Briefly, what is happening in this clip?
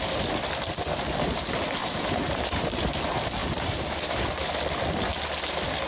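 Working deck of a pole-and-line tuna boat at sea: a steady rush of engine and water noise, with frequent knocks and rapid tapping of landed skipjack tuna and poles on the deck.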